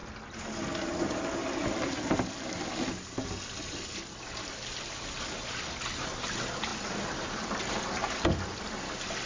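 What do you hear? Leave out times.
Water running from a tap and splashing, with a couple of short breaks in the flow.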